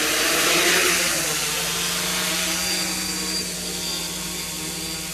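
Homemade DJI F450 quadcopter's brushless motors and propellers throttling up for take-off, with a loud rush peaking about half a second in, then settling into a steady buzz with several tones as it lifts off.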